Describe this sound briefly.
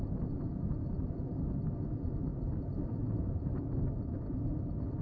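Steady wind rushing over the camera microphone, with road and tyre noise, from a bicycle riding along.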